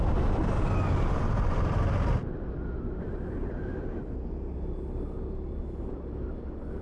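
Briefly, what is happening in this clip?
Motorcycle riding noise from a handlebar-mounted action camera: wind buffeting on the microphone over engine and road noise.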